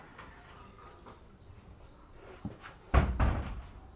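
Wooden door slamming shut about three seconds in: a loud bang with a brief rattle of further knocks after it, just after a small click.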